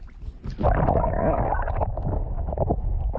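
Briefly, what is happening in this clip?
Water heard through a submerged action camera.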